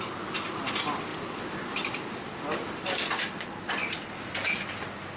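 Steel scaffolding frames clinking and knocking as they are handled and lifted, a string of sharp metallic taps with a louder cluster about two and a half seconds in.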